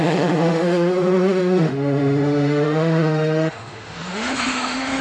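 Rally car engine running hard on a gravel stage, its pitch stepping down a little over one and a half seconds in. After an abrupt cut, a second rally car's engine grows louder, rising in pitch as it approaches.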